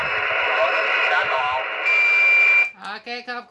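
Single-sideband voice received through the RS-44 amateur satellite, heard from the radio: a distant operator talking under steady hiss, thin and cut off above the voice range. About one and a half seconds in, a steady whistle tone sits over it for under a second, then the received signal stops suddenly.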